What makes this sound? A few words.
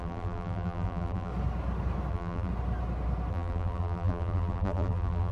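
diesel locomotive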